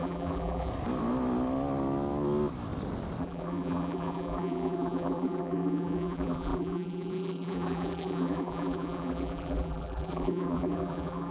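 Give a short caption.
Motocross dirt bike engine being ridden hard, revving up and dropping off again and again as the throttle is opened and chopped.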